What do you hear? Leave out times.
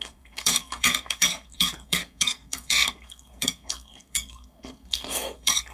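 A person chewing food close to the microphone, with many short wet smacks and clicks in irregular clusters. Metal chopsticks click against a plate now and then as they pick at the food.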